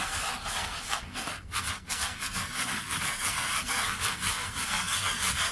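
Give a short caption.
A bristle shoe brush, wet with warm water and shoe-cleaning solution, scrubbing a sneaker's upper in circular motions.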